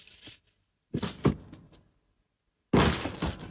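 Empty cardboard box being handled: short rustles about a second in, then a sharp knock about two and a half seconds in that dies away over about a second.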